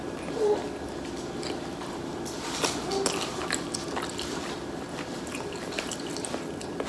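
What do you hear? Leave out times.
Close-up chewing and biting of saucy chicken wings, with wet mouth sounds and small sharp clicks now and then.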